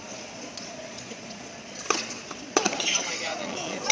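Low crowd murmur with nearby spectator chatter. A few sharp pops come about two seconds in and again near three seconds: a tennis ball struck by rackets during a rally.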